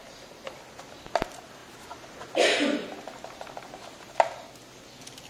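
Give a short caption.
Light handling of a cardboard box and plastic-wrapped packing: scattered soft taps and clicks.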